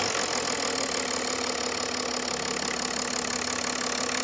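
BMW G30's diesel engine idling steadily, moments after start-up.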